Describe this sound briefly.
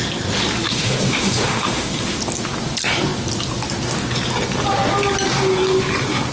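Close-miked chewing of forkfuls of noodles, wet mouth sounds with scattered smacks and clicks.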